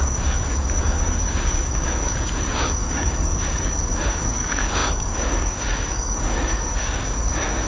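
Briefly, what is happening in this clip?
Nukeproof Scout hardtail mountain bike riding over a dirt trail: tyre noise with irregular knocks and rattles from the bike, and a low wind rumble on the camera microphone. Under it runs a steady high-pitched insect drone.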